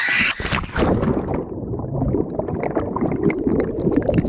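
A splash as a person plunges into a swimming pool about half a second in. It is followed by muffled underwater churning and bubbling, heard with the microphone submerged, which fades out sharply near the end.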